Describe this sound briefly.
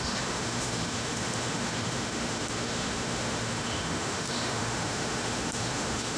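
Sparrows chirping now and then, short high notes scattered over a steady background hiss.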